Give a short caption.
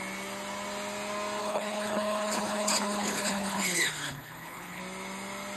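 Centrifugal juicer's motor running at high speed and shredding fruit.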